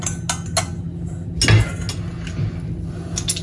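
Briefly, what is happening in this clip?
Metal clicks and scrapes of a knife scraping crushed anchovy off a stainless steel garlic press and of the press against a metal bowl.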